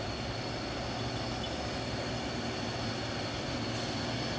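Heavy diesel truck engines running steadily under load, a continuous low drone that holds its pitch as the trucks crawl on a steep hill grade.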